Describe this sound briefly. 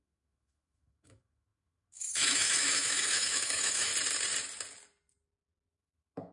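Small beads pouring in a stream onto a metal tray, played in reverse.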